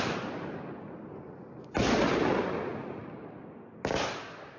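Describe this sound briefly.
Kripton (Pyro Diablo) King Gorilla 9-shot consumer fireworks cake firing.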